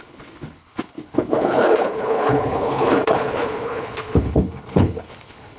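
A desktop computer tower sliding and scraping along a plywood shelf, starting about one and a half seconds in, then several sharp knocks as it is pushed into place.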